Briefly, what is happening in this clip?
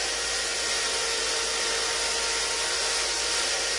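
Belt grinder running, grinding a steel knife blade against the belt.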